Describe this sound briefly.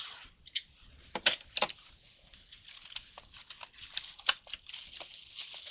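Plastic shrink wrap being slit and torn off a sealed box of trading cards.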